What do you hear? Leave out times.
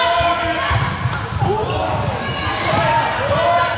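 Floorball play in a large sports hall: players calling out to each other, sharp clacks of sticks and ball, and shoes squeaking on the court floor.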